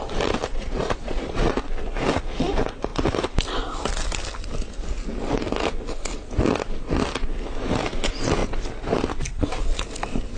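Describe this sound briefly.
Close-up crunching and chewing of frozen shaved ice, a rapid run of sharp, crisp crunches as each mouthful is bitten and ground.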